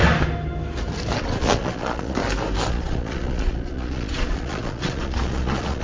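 Handling sounds: a scrape about half a second in, as the plastic cutting board carrying the baked focaccia slides on the stainless steel worktop, then faint scattered ticks and crackles.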